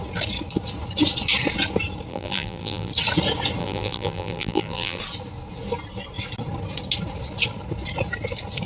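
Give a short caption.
A hand squishing and kneading wet rice-flour and sugar dough in a stainless steel pot as warm water is worked in.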